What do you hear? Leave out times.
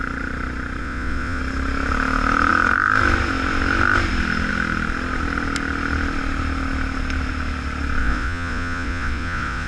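Dirt bike engine running under way on a trail, its pitch rising and falling as the throttle is worked, with a low wind rumble on the microphone.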